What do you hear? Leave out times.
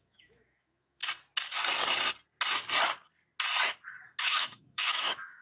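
Small hand hoe scraping and digging into sandy soil in a series of irregular strokes, each a short burst of gritty noise with brief gaps between.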